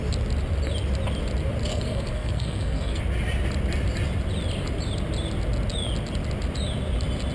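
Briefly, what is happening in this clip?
Small birds chirping over and over among trees, over a steady low background rumble.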